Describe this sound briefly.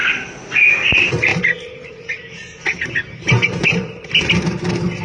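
Small cage birds chirping.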